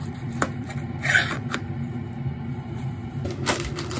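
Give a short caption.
Kitchen knife slicing through a soft rolled omelette and clicking and scraping against a ceramic plate.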